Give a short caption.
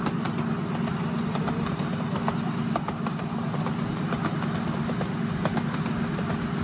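Small engine of a ride-on miniature railway locomotive running steadily as the train travels, with frequent sharp clicks and rattles from the wheels on the narrow-gauge track.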